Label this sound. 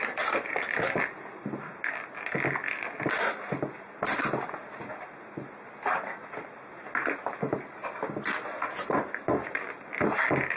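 dog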